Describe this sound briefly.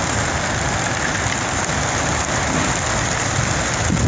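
Massed wingbeats of a large flock of racing pigeons taking off from a transport truck's crates: a steady, dense clatter of wings.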